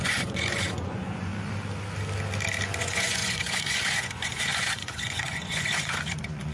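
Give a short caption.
Homemade trimmer's small 6-volt DC motor whirring steadily as its spinning razor blade cuts grass, with irregular scraping rasps each time the blade strikes stems and the ground.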